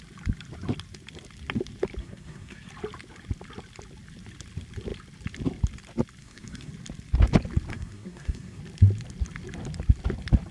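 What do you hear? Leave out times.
Muffled underwater sound picked up by a phone held below the surface: a low rumble of moving water and bubbles, broken by many irregular clicks and knocks.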